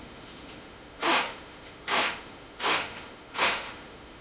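Hand-pump pressure sprayer (a ProWin Omnifoam bottle converted not to foam, filled with water) giving four short hissing spray bursts, a little under a second apart. Short bursts like these spray a wide fan.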